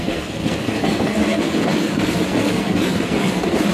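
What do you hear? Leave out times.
Marching boots of a drill squad of airmen on the parade ground: a busy run of rhythmic steps and clicks.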